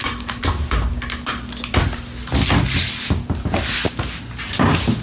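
Hunter Sea Air ceiling fan starting up in reverse on its low speed: a faint steady motor hum under a run of irregular light clicks, with a louder thump about four seconds in.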